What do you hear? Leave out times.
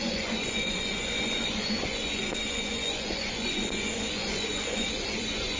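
Small toy helicopter's electric motors and rotors whining steadily as it hovers.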